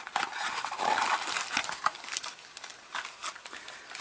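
A small cardboard box being opened by hand and a plastic bag pulled out of it: rustling and crinkling of card and plastic, with scattered clicks.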